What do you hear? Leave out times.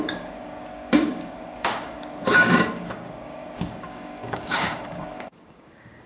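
Pressure cooker on the stove, its vent weight rattling and letting out short, irregular hissing spurts of steam over a steady hum.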